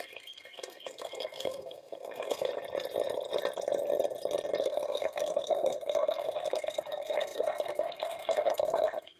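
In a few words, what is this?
pouring water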